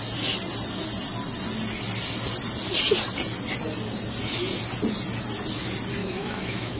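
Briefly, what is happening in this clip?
Kitchen faucet spray running steadily onto a cat's head and into a stainless steel sink, a steady hiss of water with a few brief louder splashes.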